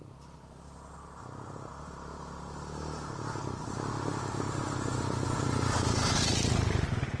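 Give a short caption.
Off-road motorcycle approaching along a stony dirt trail, its engine growing steadily louder with its note changing in steps several times.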